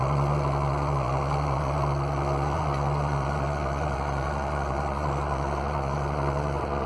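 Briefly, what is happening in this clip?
Piper Cherokee Six's six-cylinder Lycoming engine idling steadily after a cold-ish start, heard from inside the cockpit.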